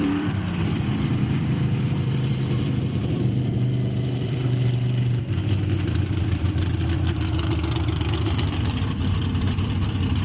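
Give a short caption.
A mega truck's big engine running hard under racing throttle.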